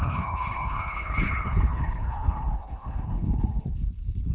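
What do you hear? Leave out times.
Domestic cat yowling in long, drawn-out calls.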